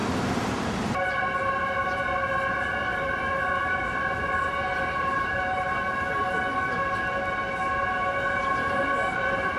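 Street traffic noise, cut off about half a second in by a steady sound of several held high pitches that does not waver or glide and runs on to the end.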